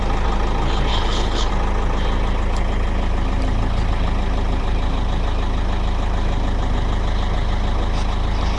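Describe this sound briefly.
Steady low rumble of a running vehicle engine.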